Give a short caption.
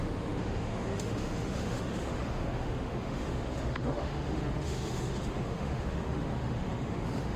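Steady rushing of a mountain stream tumbling through a narrow rock gorge, loud and unbroken, with a few faint light clicks over it.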